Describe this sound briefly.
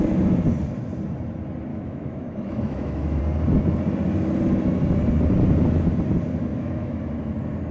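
Caterpillar C13 ACERT diesel engine of a 2009 NABI 40-SFW transit bus, heard from on board.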